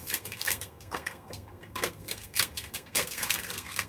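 Chocolate packaging crinkling and crackling as it is handled, a quick irregular run of small crackles.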